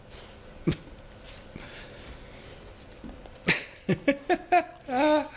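Puppies yipping in play: a couple of short yips at the start, then a quick run of yips about three and a half seconds in ending in a longer wavering cry.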